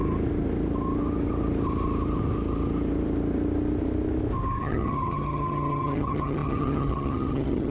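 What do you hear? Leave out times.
Sodi RX8 rental kart's 390 cc single-cylinder four-stroke engine running hard.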